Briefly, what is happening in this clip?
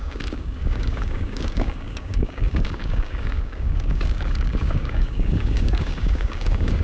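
Wind rushing over a chest-mounted action camera's microphone as a mountain bike descends a dirt trail at speed. Tyres roll and skid over dirt, and the bike knocks and rattles over bumps.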